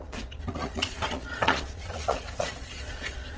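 Paper being handled: a printed paper sheet rustling and sliding as it is positioned on a manila file folder, with a scatter of light taps and clicks against the table.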